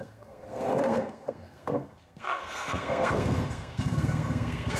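Bursts of rustling noise, then a small engine running with a rapid, even pulse through the second half.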